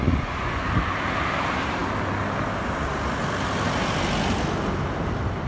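Road traffic noise: a motor vehicle's engine and tyres passing, swelling and fading around the middle over a low rumble, with a brief high beep near the end.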